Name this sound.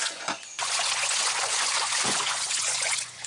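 water splashing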